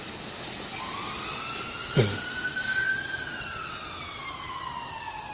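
A distant siren wailing: one slow rise in pitch, then a long gradual fall. A brief low thump comes about two seconds in.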